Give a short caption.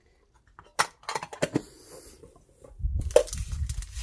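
Foil booster-pack wrappers and a cardboard insert being handled, crinkling and rustling with several sharp clicks and taps.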